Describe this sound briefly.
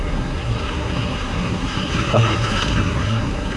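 Calm sea water lapping and washing gently over the shore rocks.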